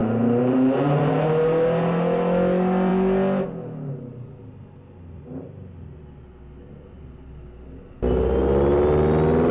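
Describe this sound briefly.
Subaru EJ257 turbocharged flat-four engine running on a chassis dyno.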